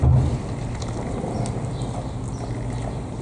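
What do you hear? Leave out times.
Dog gnawing and chewing a meaty bone, faint scattered crunching clicks. A brief low thump.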